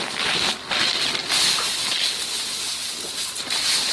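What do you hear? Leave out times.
Plastic bag crinkling and rustling as it is handled and pulled open over chopped straw.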